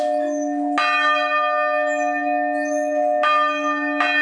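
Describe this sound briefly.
Several bronze church bells in a timber bell frame ringing together at close range.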